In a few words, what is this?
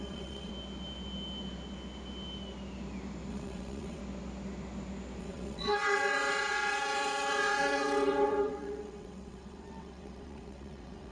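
train horn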